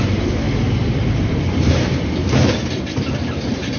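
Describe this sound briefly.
Scania OmniCity double-decker bus with a five-cylinder diesel engine.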